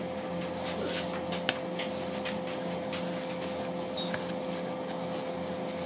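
Plastic spatula stirring and scraping glutinous rice flour dough against a plastic bowl, with soft scrapes and a few light clicks, over a steady background hum.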